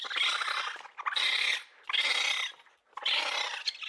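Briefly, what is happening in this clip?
Raccoon dog calling.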